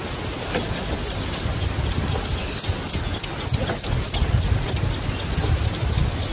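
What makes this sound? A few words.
insects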